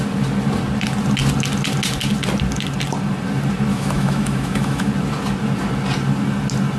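Small plastic clicks and taps from a lip gloss tube and its applicator wand being handled, with a quick run of sharp clicks about a second in and a few more near the end. A steady low hum runs underneath.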